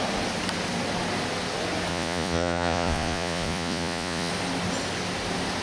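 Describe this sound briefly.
Steady hiss of room background noise with a low electrical hum, broken a few times by brief, faint voices.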